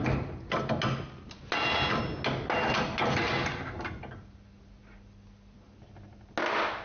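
Hand-pumped hydraulic bench press pushing the old needle roller bearing out of a Brose e-bike motor's sprocket carrier assembly: a quick, irregular run of metallic clicks and clacks from the press lever and ram for about four and a half seconds, then one sharp clank about six and a half seconds in.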